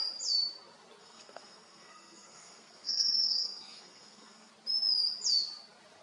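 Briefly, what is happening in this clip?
Male Oriental magpie-robin singing.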